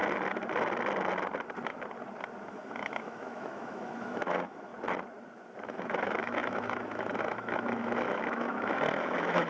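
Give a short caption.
Yamaha Fazer YS250's single-cylinder engine running as the motorcycle rides along, mixed with road and wind noise.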